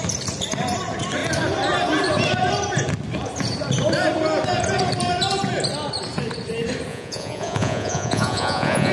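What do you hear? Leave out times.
Indoor basketball game in a gym: a basketball bouncing on the wooden court, with players' voices, shouts and short high squeaks throughout.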